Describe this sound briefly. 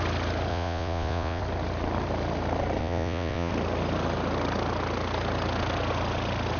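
Single-engine light airplane's piston engine and propeller running at low taxi power.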